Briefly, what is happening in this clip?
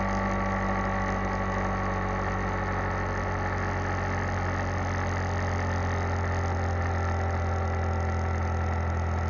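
Motorcycle engine running while riding, with wind and road noise.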